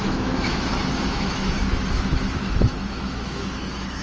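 A steady low mechanical hum and rumble, with one short knock a little under three seconds in.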